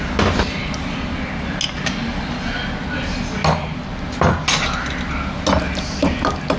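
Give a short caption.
A spoon clinking and scraping against a ceramic bowl in quick, uneven strokes as a wet mix of grated ginger and chopped spring onion is stirred together.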